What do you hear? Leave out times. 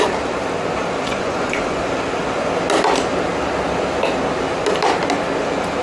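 Metal spoon and fork clinking and scraping against a ceramic plate and bowl during a meal.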